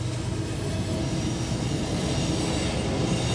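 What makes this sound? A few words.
train horn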